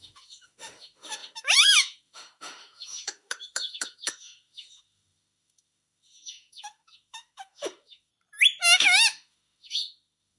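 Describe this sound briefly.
Indian ringneck parakeet calling and chattering: soft short clicks and chirps.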